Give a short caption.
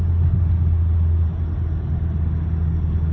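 Cabin sound of a 2003.5 Mazdaspeed Protege's turbocharged 2.0-litre four-cylinder engine and road noise while driving, a steady low drone.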